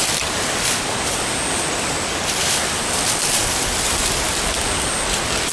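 Soil and straw mulch scraping and rustling as a potato bed is dug by hand and with a garden fork: a scatter of short, soft scuffs and clicks over a steady hiss.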